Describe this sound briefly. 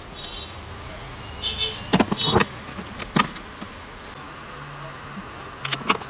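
Irregular sharp clicks, knocks and rattles of hard plastic parts and hand tools being handled while assembling a children's ride-on electric quad bike.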